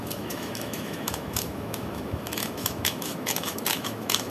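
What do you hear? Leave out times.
Irregular small clicks and taps of diamond-painting work: plastic drill pen, tray and resin drills being handled.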